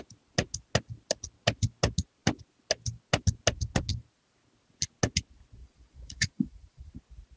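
Rapid clicking of a computer mouse button, about five clicks a second for roughly four seconds, then a pause and a few scattered clicks, as the slide list is stepped down through its scrollbar.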